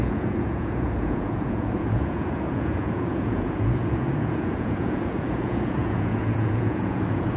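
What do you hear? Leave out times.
Steady road traffic on a wide multi-lane city avenue.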